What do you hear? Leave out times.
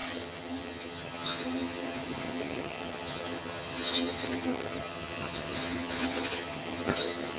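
Blue bagless upright vacuum cleaner running steadily on carpet, its motor giving a constant hum, with scattered crunchy crackles and clicks of debris being sucked up.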